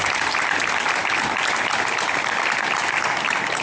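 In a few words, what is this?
applause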